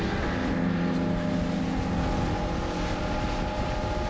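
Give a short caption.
Motorboat engine running steadily.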